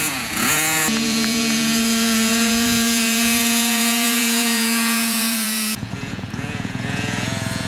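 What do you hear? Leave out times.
Small mini dirt bike engines revving up and down, the pitch rising and falling through the gears as the bikes take the corner.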